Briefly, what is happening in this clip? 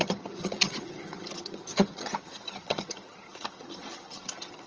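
Irregular light clicks and knocks as hands push and shift fuel pipes and connectors around a diesel fuel filter housing, over a faint steady hum.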